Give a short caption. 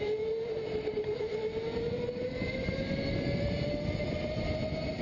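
Racing go-kart's engine heard from onboard, held hard on the throttle.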